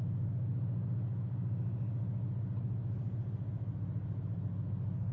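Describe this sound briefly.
Diesel engine of a grab-crane gravel carrier ship running steadily under way, a continuous low hum.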